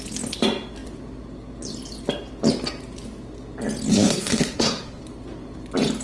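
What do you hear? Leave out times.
Plastic squeeze bottle of barbecue sauce squirting and sputtering in about four short bursts as it is squeezed, air spitting out with the sauce. These are the "disgusting noises" such a bottle makes.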